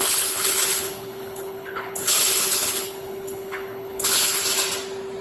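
Wire-feed (MIG) welder with flux-core wire laying three short tack welds on steel, each a crackling burst just under a second long, over a steady background hum.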